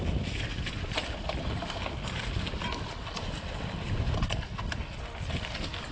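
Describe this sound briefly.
Mountain bike ridden along a dirt trail: steady wind buffeting the camera microphone, with many sharp clicks and clatters from the tyres and frame over bumps and debris.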